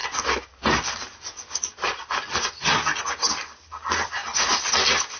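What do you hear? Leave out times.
Pencil scribbling hard and fast on paper, in irregular scratchy strokes with short gaps.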